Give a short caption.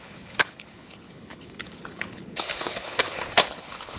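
Skateboard rolling on smooth concrete, with several sharp clacks of the board hitting the ground.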